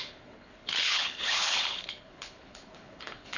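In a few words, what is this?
power tool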